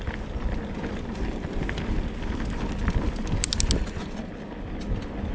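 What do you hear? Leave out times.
Mountain bike riding along a dirt farm trail: rattling and clicking from the bike over the rough ground.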